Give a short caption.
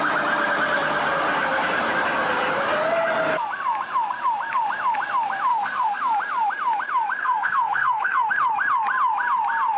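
Emergency vehicle sirens.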